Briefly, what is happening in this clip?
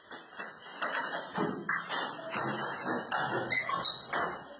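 Indistinct voices.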